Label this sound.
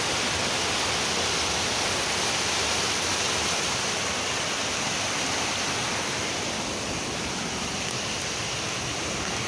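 waterfall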